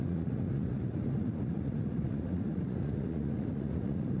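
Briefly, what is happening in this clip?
Steady cabin noise inside a Boeing 767-300 airliner on its approach: an even, low rush of airflow and jet engine noise with no changes.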